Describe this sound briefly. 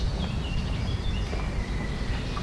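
Songbirds singing in woodland in short, repeated phrases, over a steady low outdoor rumble. A person's footsteps thud regularly throughout.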